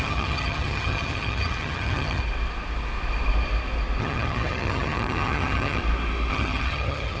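Steady low rumble of wind buffeting the microphone, over faint outdoor street ambience.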